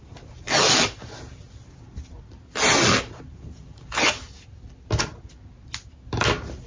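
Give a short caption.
Checked fabric being torn by hand into a long strip.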